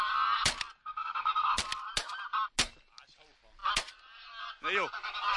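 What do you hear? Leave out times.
Geese honking, many calls overlapping in several long bursts. About ten sharp clicks are scattered among them.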